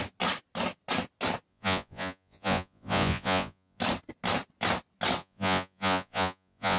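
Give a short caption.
A cat clawing.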